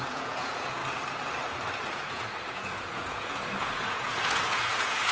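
Model Class 47 diesel locomotive and its coaches running along model railway track: a steady whirring rumble of motor and wheels that grows louder as the train passes close by about four and a half seconds in, with quick clicks from the wheels crossing rail joints.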